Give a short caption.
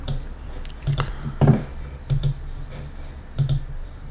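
Scattered, irregular clicks of a computer mouse and keys being pressed while a simulator is worked, over a faint low hum.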